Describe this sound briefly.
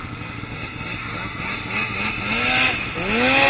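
Snowmobile engines revving in deep snow, their pitch rising and falling several times.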